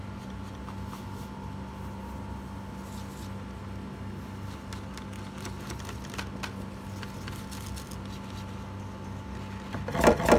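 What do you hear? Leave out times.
A steady machine hum runs throughout, with light clicks and taps of wooden colored pencils being picked up and set down.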